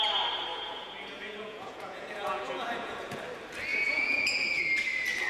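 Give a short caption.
Futsal match play in an echoing sports hall: players shouting to each other, with the ball being kicked and bouncing on the wooden court in frequent short knocks.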